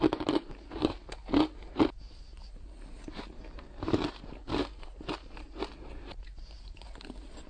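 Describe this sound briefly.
Close-miked crunching and chewing of frozen flavoured ice in the mouth: clusters of rapid sharp crunches with each mouthful, thinning out between bites.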